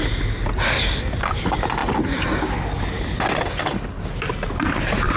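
Kick scooter rolling over skate park concrete: a steady low wheel rumble broken by several sharp knocks and clatters, with jacket fabric rubbing against the chest-mounted camera.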